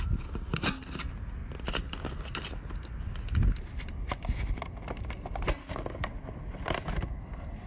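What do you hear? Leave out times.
Irregular sharp clicks and knocks, a few of them louder, over a steady low rumble.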